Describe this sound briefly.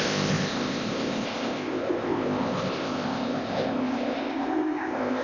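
GT race car engines at full throttle passing on a wet track, with the hiss of tyre spray.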